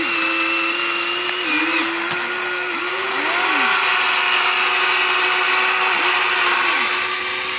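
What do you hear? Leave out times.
Electric motors of a Huina radio-controlled scale excavator whining as it works its arm and bucket, starting and stopping over and over, the pitch sagging each time a motor stops.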